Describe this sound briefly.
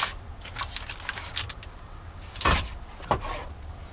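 A frying pan, cookware and plastic storage boxes clattering, knocking and scraping in irregular bursts, with stretches of rustling, as a camping kitchen and portable gas stove are unpacked and set up.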